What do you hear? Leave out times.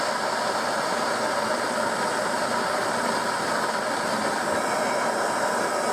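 Two handheld gas torches, one on a blue propane cylinder and one on a yellow Bernzomatic MAP-Pro cylinder, burning with a steady rushing hiss.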